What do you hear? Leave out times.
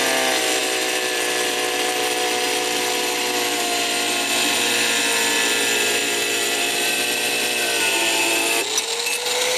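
Angle grinders with 4-inch diamond tile blades cutting ceramic tile, a steady high motor whine with several tones over a cutting hiss.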